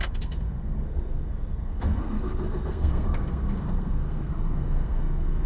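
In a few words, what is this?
engine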